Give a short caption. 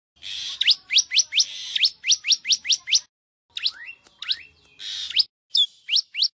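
Common tailorbird singing.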